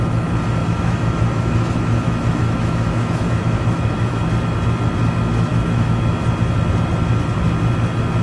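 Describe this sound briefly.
Steady low mechanical hum with a few faint, steady high whining tones, unchanging throughout.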